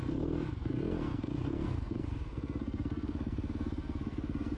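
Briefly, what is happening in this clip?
Dirt bike engine running under way, its revs rising and falling continually as the bike is ridden.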